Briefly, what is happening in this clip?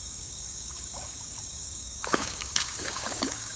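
Steady, faint high-pitched chirring of insects in the open air.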